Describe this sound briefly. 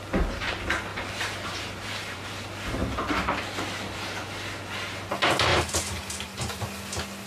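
Kitchen cleaning by hand: a cloth wiping glossy cabinet and appliance fronts and a spray bottle squirting cleaner, in short scattered scrubs and hisses.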